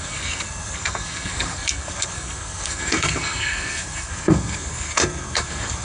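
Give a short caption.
Socket and extension working a starter mounting bolt on a Volvo truck.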